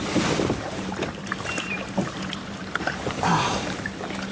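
Rustling and small clicks of a fish being handled and unhooked in a kayak, with soft swishes near the start and again near the end, over a faint steady hum.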